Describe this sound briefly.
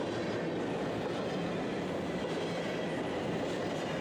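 Double-stack intermodal freight cars rolling steadily past at trackside, a loud continuous rumble with the wheels clacking on the rails.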